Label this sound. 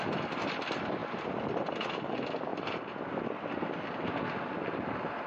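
jet airliner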